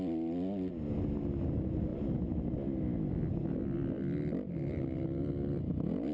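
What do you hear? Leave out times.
Dirt bike engine under hard riding, its pitch climbing and dropping over and over as the throttle is opened and shut and the gears are changed.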